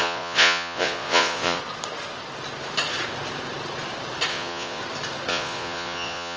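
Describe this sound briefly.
Banana leaves and newspaper crackling and rustling as they are folded around noodle portions: a dozen or so sharp crackles at uneven intervals over a steady background hiss.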